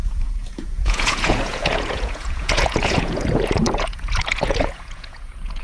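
Yellow Labrador retriever leaping into a swimming pool: a loud splash about half a second in, then water sloshing and churning right at the harness-mounted camera as the dog surfaces and swims.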